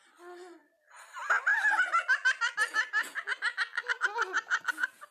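Young women laughing hard. After a quiet first second, one loud high-pitched laugh comes in quick, even ha-ha pulses, about seven a second, and stops shortly before the end.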